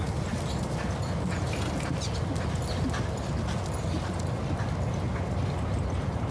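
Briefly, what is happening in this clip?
Hooves of a thoroughbred racehorse clopping on a dirt track as it walks past close by, over a steady low outdoor rumble.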